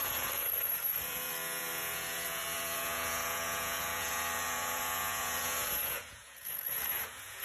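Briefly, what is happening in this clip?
Electric rotary hammer with a chisel bit chipping out the concrete floor around a drain pipe, its motor running steadily with a hammering rattle.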